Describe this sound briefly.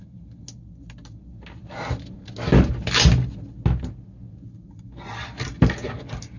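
An opened lithium-ion tool battery pack, its plastic cell holder full of 18650 cells, being handled and turned over on a desk. After a quiet start it gives a few short knocks and clatters.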